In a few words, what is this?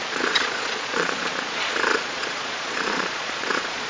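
cat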